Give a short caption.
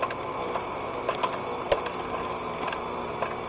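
4WD engine running steadily at low speed, heard from inside the cabin, with irregular sharp knocks and clicks as the vehicle crawls over a rocky track.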